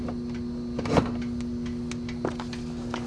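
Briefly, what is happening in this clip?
Steady electrical hum from a Schumacher SE-2158 battery charger's transformer as it charges a car battery on the 12-volt 2-amp setting.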